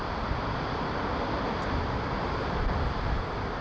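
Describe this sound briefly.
Airbus A380 touching down and rolling out on the runway, with a loud, steady engine roar.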